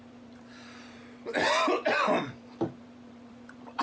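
A man coughing from the heat of a very hot green chili sauce: a breath in, two strong coughs in quick succession, then a short cough and one more near the end.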